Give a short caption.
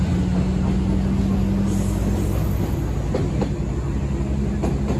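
Sagano Romantic Train running along the line, heard from inside its open-sided carriage: a steady low rumble and drone.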